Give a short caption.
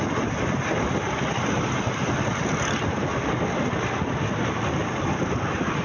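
A motorcycle being ridden: a steady, loud rush of wind and road noise with the engine running.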